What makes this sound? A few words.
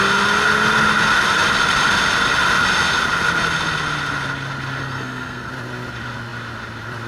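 motorcycle engine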